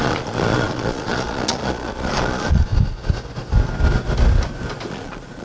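Steady mechanical rumble of laboratory ventilation. Several low thumps about two and a half to four and a half seconds in come from walking with a handheld camera.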